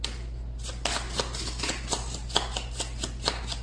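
A deck of tarot cards being shuffled by hand: a quick, dense run of soft card flicks and slaps.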